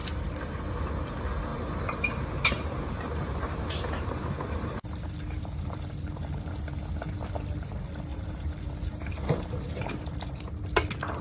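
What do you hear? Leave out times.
Pot of fish soup simmering: a steady low bubbling.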